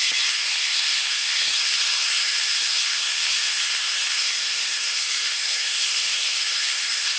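Cordless dog clippers with a number 10 blade running steadily, a constant electric buzz as the blade shaves the curly coat on a poodle's cheek and jaw.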